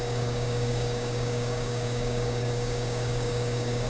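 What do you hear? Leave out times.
Electric potter's wheel motor humming steadily as the wheel spins.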